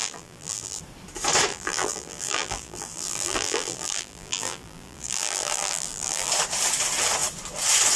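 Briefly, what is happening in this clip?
Plastic mailer bag and packaging rustling and crinkling as hands dig through a parcel.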